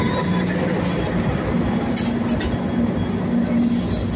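Trinity Railway Express commuter train finishing its stop: a brief high wheel squeal fades out in the first second. After that the standing train gives a steady low hum, with a few sharp clicks about two seconds in.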